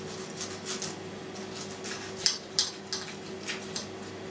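A meat knife sawing through a fried placinda on a ceramic plate, steadied with a fork. It makes a run of short scrapes and clicks as the blade catches the crust and the plate, with two sharper ones about halfway through. The meat knife cuts the pie poorly.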